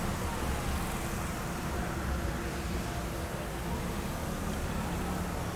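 Motorbike traffic: engines running in a steady, loud drone.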